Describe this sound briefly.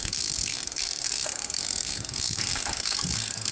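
Fishing reel ratcheting in two long spells.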